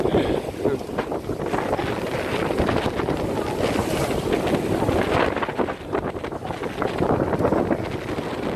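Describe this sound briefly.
Wind buffeting the microphone over the rush of water along the hull of a sailboat sailing close-hauled.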